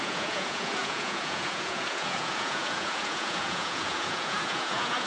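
Heavy rain and fast-flowing floodwater rushing through a street, a steady, unbroken hiss and rush of water.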